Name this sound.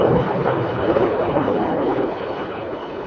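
jet engine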